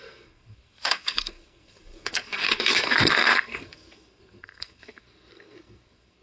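Hard plastic cases of a shoe polisher and a toy meter being handled and set down on a hard floor: a sharp knock about half a second in, then a longer stretch of scraping and clatter, then only faint small touches.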